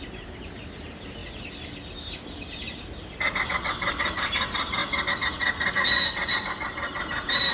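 Recorded ring-necked pheasant calls played back, starting about three seconds in: a loud, harsh, rapidly pulsing call that carries on to the end.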